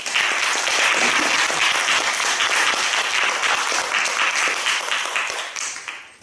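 Audience applauding, starting just after the start and dying away about six seconds in.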